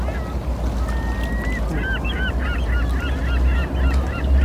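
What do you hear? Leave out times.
Gulls calling over open water.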